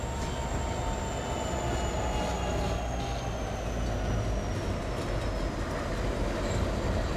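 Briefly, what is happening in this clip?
Freight train rolling on the rails: a steady heavy rumble with wheel clatter.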